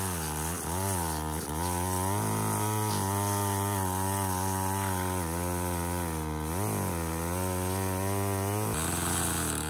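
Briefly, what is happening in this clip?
Homelite Super 2 two-stroke chainsaw running after a carburetor rebuild.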